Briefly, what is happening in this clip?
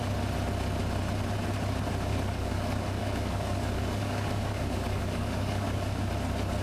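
1990 Jeep Cherokee's engine idling steadily, an even low hum that does not change.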